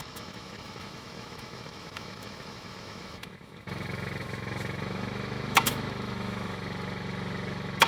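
An air compressor runs steadily, getting louder about three and a half seconds in. A pneumatic staple gun fires a sharp shot about five and a half seconds in and two quick shots near the end.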